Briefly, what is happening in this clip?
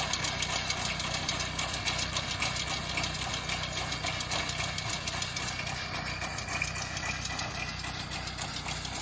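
Small tractor's engine running steadily as it pulls a loader wagon picking up hay.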